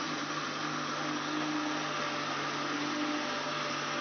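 Electric mixer grinder running steadily at speed, its stainless-steel jar grinding chopped vegetables and water into a pulp.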